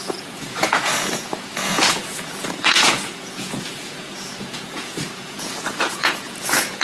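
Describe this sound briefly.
A French bulldog-pug puppy chewing and nosing a chew stick on his dog bed: scattered short clicks and scuffs.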